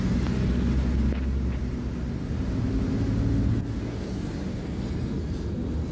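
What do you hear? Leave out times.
Interior noise of a PAZ 320414 bus on the move: the engine drones steadily with a low rumble, its note rising and falling as it pulls.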